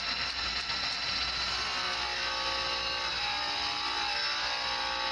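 Small abrasive wheel of an internal grinder running against the inside race of a large steel bearing ring, grinding steadily with an even whine.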